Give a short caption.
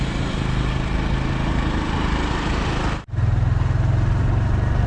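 Motorcycle under way, its engine running with a loud, steady low rumble.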